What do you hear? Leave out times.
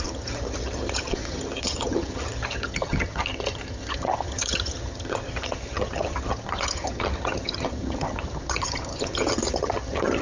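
Close-miked chewing and biting of fried sausage, with many small irregular clicks and crackles of the mouth through the whole stretch.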